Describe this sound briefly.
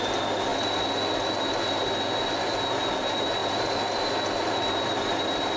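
DeLonghi ESAM 4500 bean-to-cup coffee machine frothing milk for a cappuccino.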